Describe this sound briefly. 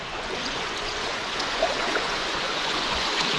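Kayak paddling down a river: the steady rush and splash of moving water around the hull and paddle.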